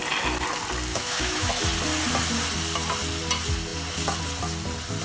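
Vegetables sizzling on high heat in a steel pan as a slotted metal spatula stirs and tosses them, with scattered clicks of the spatula against the pan. Soy sauce and tomato sauce have just gone in.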